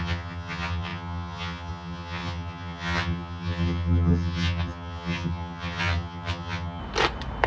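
Footsteps crunching on loose gravel, irregular steps, with a low rumble about halfway through.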